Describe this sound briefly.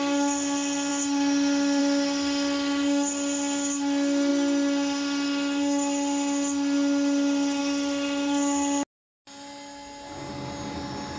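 CNC router spindle running at high speed with a steady whine.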